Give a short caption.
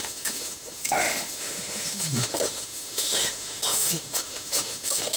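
Close-up chewing and lip-smacking as a man eats rice and meat curry by hand, with many short wet clicks coming irregularly throughout.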